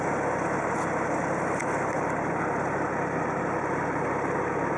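Steady background hum of road vehicles idling, with a few faint clicks.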